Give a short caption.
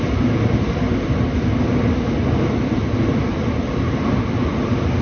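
Running noise inside a Yokohama Municipal Subway 3000S-type car with Mitsubishi IGBT-VVVF control, heard in a tunnel.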